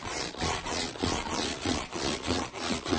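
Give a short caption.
The stiff bristle brush of an unpowered spot-cleaner tool scrubbing wet upholstery fabric in rhythmic back-and-forth strokes, working cleaning solution into the stain after it has soaked.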